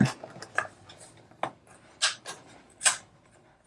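Hands peeling the seal tab and prying open a small cardboard box: scattered short scrapes, rustles and clicks with quiet between, the loudest knock at the very start.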